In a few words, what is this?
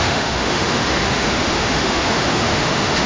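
stream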